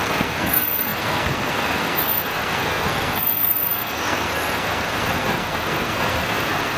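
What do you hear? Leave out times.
Dense city street traffic and the running engine of a double-decker bus, heard from its open top deck as it moves slowly through traffic.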